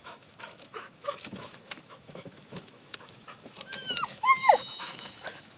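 Dog whining twice in quick succession, high calls that drop in pitch at the end, about three and a half seconds in, while dry branches crackle and snap under her as she climbs through a brush pile.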